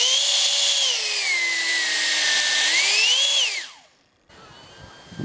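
Electric ducted fan of an Art-tech Jetiger RC jet being run up on the throttle: a high whine that climbs, eases down, climbs again, then is cut about four seconds in. A faint steady whine follows.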